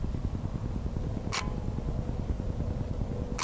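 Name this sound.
camera shutter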